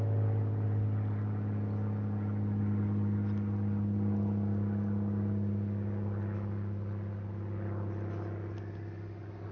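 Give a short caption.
Radio-controlled model airplane's motor and propeller droning in flight.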